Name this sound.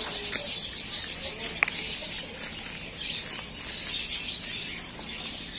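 birds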